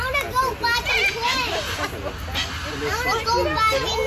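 Children's voices chattering and calling out, high-pitched and overlapping, over a steady low rumble.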